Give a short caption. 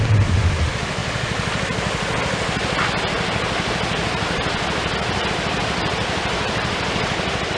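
Steady rushing outdoor noise.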